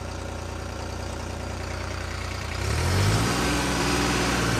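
New Holland 3630 tractor's diesel engine running steadily. About three seconds in it becomes suddenly louder and deeper and holds there: the tractor is pulling in third high gear with the fuel delivery at its normal setting.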